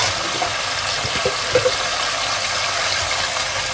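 Chicken pieces sizzling in hot oil in a kadai, with a few light knocks about one and a half seconds in as ginger-garlic paste is spooned into the pan.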